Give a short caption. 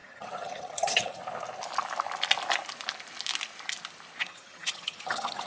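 A pot of curry simmering and bubbling, with utensils clinking and tapping against the pot and dishes.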